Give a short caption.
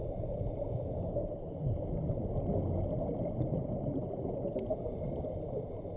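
Muffled underwater noise heard through a camera's waterproof housing.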